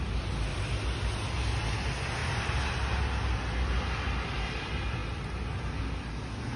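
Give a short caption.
Steady hiss of heavy rain.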